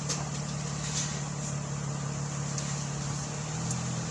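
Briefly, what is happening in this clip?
Car idling, heard as a steady low hum inside the cabin.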